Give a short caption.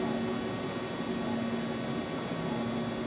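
A Sunfirm CHT 5680 oil-field CNC lathe runs its spindle in third gear at 50 RPM, giving a steady machine hum with two held tones.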